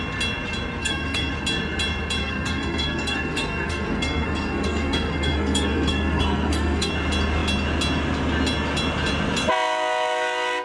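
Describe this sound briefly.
Diesel freight locomotive's multi-chime air horn blowing three blasts in quick succession, the last one long, over the low rumble of its engine. A fast, evenly repeating crossing warning bell follows.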